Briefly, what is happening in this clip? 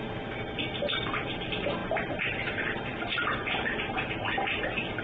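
Water dripping and splashing in a bathtub under the tap.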